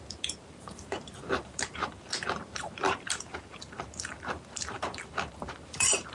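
A person chewing pieces of banpeiyu pomelo close to the microphone: a run of small, irregular wet clicks and smacks, with a couple of louder ones near the end.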